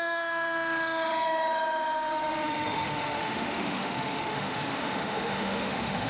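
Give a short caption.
Fire apparatus responding, with its engine running.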